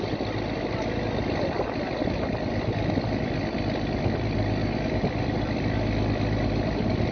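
A boat's engine running steadily with a low, even hum, over a continuous rush of water.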